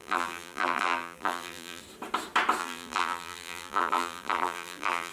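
Chalk writing on a chalkboard: irregular sharp taps and scratches of the chalk stick against the board, about two a second, as letters are written.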